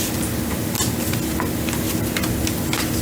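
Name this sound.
trading cards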